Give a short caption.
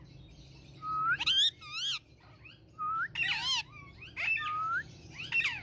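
Indian ringneck parakeet giving a series of short, high-pitched calls that rise and fall sharply in pitch.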